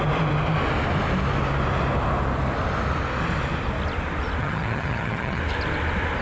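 Steady low mechanical rumble of machinery on an airport apron, with a low hum that fades out about two and a half seconds in.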